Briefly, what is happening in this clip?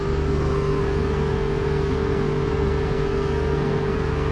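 Marina pump-out station's vacuum pump running steadily with a constant hum, sucking out a sailboat's holding tank through the suction hose and deck fitting.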